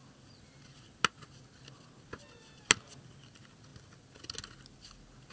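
Knob caps pressed onto the rotary encoders of a small custom keyboard: two sharp plastic clicks about a second and a half apart, with a few fainter clicks and taps around them.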